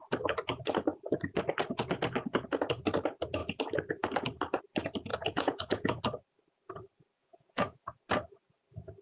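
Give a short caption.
Typing on a computer keyboard.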